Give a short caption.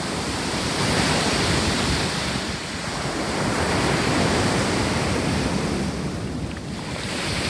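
Ocean surf breaking on a sandy beach, a steady wash that swells into louder breakers several times, with wind on the microphone.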